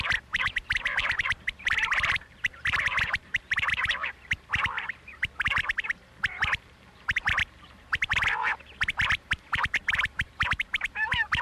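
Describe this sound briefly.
Rain quail (batair) calls from a lure recording: loud, rapid runs of repeated sharp notes.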